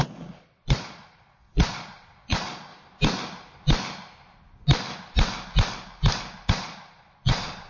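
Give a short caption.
A string of fourteen pistol shots from a Glock 25 firing .380 ACP, each a sharp crack with a short echo trailing off.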